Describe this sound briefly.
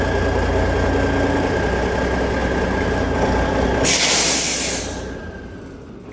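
Peterbilt semi truck's diesel engine running as the truck creeps slowly forward.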